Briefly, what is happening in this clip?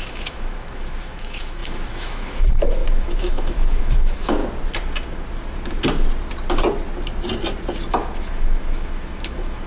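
Hand-work sounds from wrapping a sword hilt with flat cord: irregular clicks and knocks.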